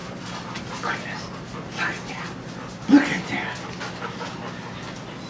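A wirehaired pointing griffon puppy making a few short vocal sounds while working a bird wing, the loudest one about three seconds in.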